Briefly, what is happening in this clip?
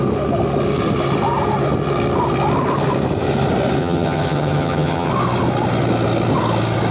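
Diesel engine of a Preet 6049 60 HP tractor running steadily, with a JCB backhoe loader's engine running alongside.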